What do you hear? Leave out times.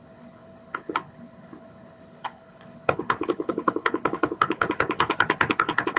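Typing on a keyboard: a few scattered key clicks.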